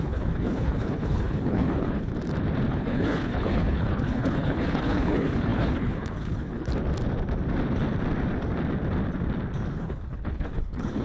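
Wind rumbling on the microphone over a fire tanker's running engine, a loud unbroken noise with a few short clicks and rattles in the second half.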